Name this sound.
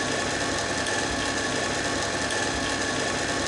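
hum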